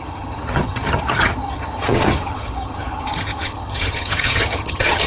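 Trading-card pack wrappers crinkling and tearing in scattered short bursts as a pack is opened, the loudest burst near the end.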